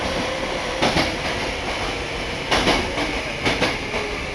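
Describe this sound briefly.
Hankyu commuter train running, heard from inside the car.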